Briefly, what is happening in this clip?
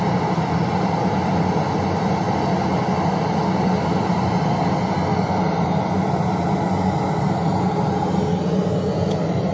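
Test noise played loud through a stack of subwoofer boxes and line-array speakers while the system is measured and tuned: a steady, unbroken rushing noise, heaviest in the low end.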